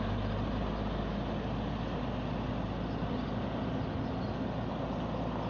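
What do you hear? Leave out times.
2006 Kenworth T800 truck tractor's diesel engine pulling away.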